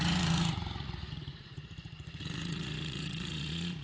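Small youth dirt bike engine being ridden. The throttle opens hard at the start, eases off, opens again from about two and a half seconds in, then backs off just before the end.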